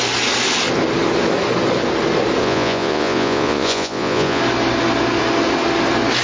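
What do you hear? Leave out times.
Kitchen work sounds: a steady mechanical hum with scraping, clinks and knocks of metal bowls and utensils, breaking off and changing at several cuts.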